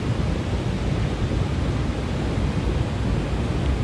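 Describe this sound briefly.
Steady rush of whitewater from a waterfall spilling over rock ledges, close by and unbroken.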